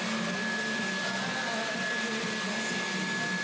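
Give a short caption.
Cordless stick vacuum cleaner running steadily, a constant high whine over the rush of its motor and suction.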